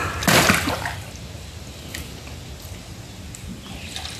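A waterlogged branch caught on a magnet-fishing rope is hauled up out of river water: one sharp splash about half a second in, then faint dripping.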